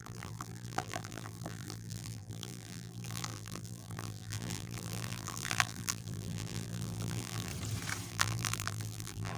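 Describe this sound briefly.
A block of gritty red dirt crumbled by hand over a tub of water.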